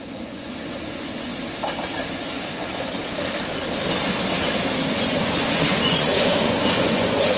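EWS Class 66 diesel locomotive and its train of covered steel-coil wagons passing close by: a rumble of wheels on rail with a few clanks, growing louder toward the end.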